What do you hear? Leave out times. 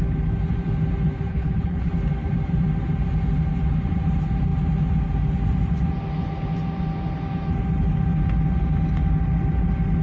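Airbus A320 cabin sound during taxi: the engines' steady low rumble with a constant whine.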